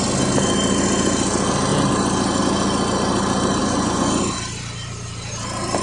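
The 2008 Hyundai Tucson's gasoline engine idles with its newly installed AC compressor running as the freshly charged system is checked. About four and a half seconds in, the louder part of the running sound drops away suddenly, leaving a quieter steady idle hum.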